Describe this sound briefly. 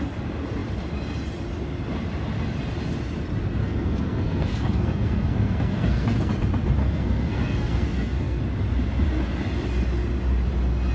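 Intermodal freight cars loaded with trailers and containers rolling past at steady speed: steel wheels rumbling and clattering over the rail joints.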